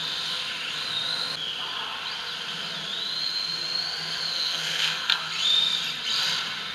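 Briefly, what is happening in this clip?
Electric RC drift cars' motors whining, the pitch rising and falling over and over as the throttle is worked through the corners, over a steady hiss.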